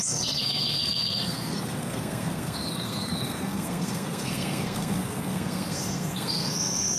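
Birds calling: sharp high whistles and a buzzy, rapidly pulsed trill near the start, a short falling note midway, and the trill again near the end, over a low steady hum.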